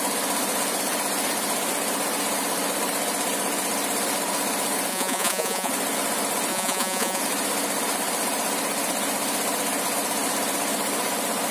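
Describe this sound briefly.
Engine-driven table circular saw (serkel) running steadily while ripping a wooden plank into thin boards.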